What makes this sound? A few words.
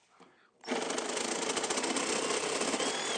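reciprocating saw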